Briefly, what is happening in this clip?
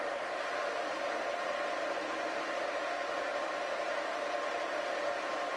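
Horizontal boring mill running with a steady hum, its spindle turning a boring bar at about 565 RPM as the bar feeds slowly into a welded connecting-rod bore on a light finishing cut of a couple of thousandths per side.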